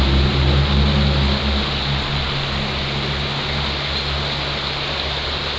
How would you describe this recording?
Below the viaduct, The sound of water streams, Traffic Sound, Bird calls